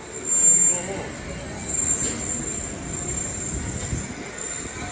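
Night street ambience in a pedestrian shopping street: passers-by talking briefly about half a second in, over a steady urban background, with a low rumble swelling and fading about three and a half seconds in.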